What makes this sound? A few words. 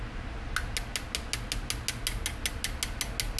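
hammer and punch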